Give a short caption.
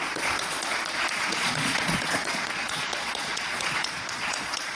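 Audience applauding.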